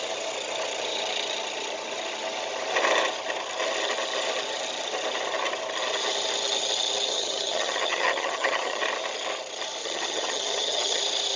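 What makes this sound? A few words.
band saw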